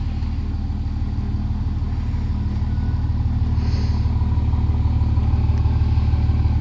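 Pickup truck engine running steadily at low speed while backing a travel trailer, growing gradually louder.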